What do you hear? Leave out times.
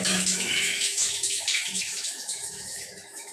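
Water pouring and splashing from a wall mixer tap onto a tiled floor while its spindle is shaken loose with a tool, with irregular metal clicks and knocks.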